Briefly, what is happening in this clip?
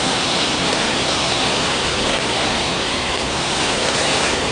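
Small fire of damp twigs burning with a steady crackle and hiss.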